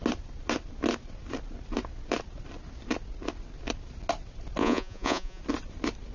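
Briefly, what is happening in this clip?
Close-up crunching of a dry, chalk-like white block being bitten and chewed.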